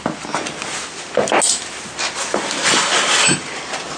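Handling noises in a garage workshop: scattered knocks and clicks with some rustling, the loudest a pair of sharp knocks about one and a half seconds in.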